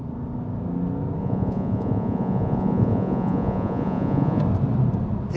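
BMW F80 M3 Competition's 3-litre twin-turbo straight-six with sports exhaust, heard from inside the cabin under hard acceleration: a low drone whose pitch rises slowly and that just gets louder. It is the note that is 'not really that great' despite the sports exhaust.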